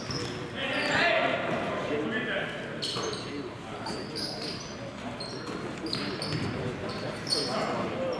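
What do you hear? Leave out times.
Live basketball play in a gym: the ball bouncing on the hardwood court and players' voices echoing in the large hall.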